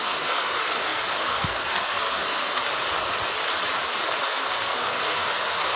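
A steady, even rushing noise with no pitch or rhythm, bright and hissy.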